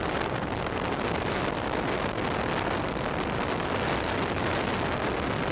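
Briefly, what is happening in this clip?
Steady road and wind noise of a moving vehicle, even and unbroken.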